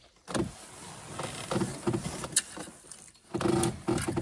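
Handling noise: clothing and gear rustling and rubbing, with scattered light clicks and knocks, louder about three and a half seconds in.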